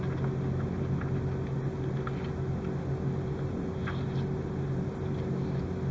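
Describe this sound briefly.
Steady low hum, with a few faint light clicks as thin hookup wires and LED leads are handled by hand.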